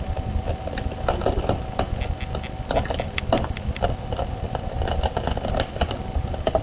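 Light, irregular clicks and taps of a Phillips screwdriver and fingers working the bottom screws of a Chromebook's plastic case.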